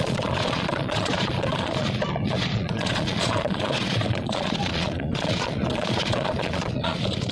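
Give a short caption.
A dry cement clump crushed and crumbled by hand, crackling and crunching, with dry powder and grit pouring into a plastic basin. Dense, continuous crackle full of sharp little snaps, easing off briefly a few times.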